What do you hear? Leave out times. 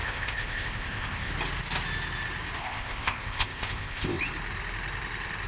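Mini excavator's diesel engine running steadily while it digs, with several short sharp knocks and clanks of the bucket and arm working against soil and stones.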